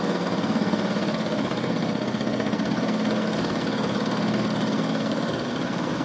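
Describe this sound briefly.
A steady engine running, loud and even, with a few held tones over a wide hiss.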